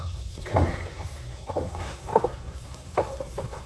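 An extension cord being coiled around an arm, its jacket rubbing and brushing in a few short, faint rustles as each loop is drawn over.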